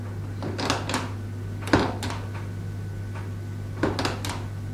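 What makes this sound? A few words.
microwave oven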